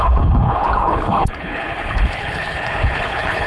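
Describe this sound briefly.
Muffled water noise picked up by a camera held underwater while swimming: a steady rushing with irregular low thumps throughout.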